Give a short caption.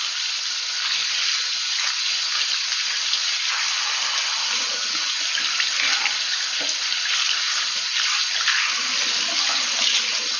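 Tap water running steadily into a ceramic bathroom sink, splashing over plastic hairbrushes and combs being rinsed under the stream.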